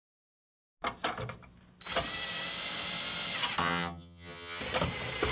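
Cordless drill/driver driving screws into the plastic side plate of a trolling motor's control housing. After a few clicks about half a second in, the motor runs steadily with a thin high whine for about two seconds, stops briefly, then runs again.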